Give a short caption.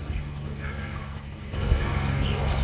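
Outdoor insects buzzing steadily in a high, rapidly pulsing drone.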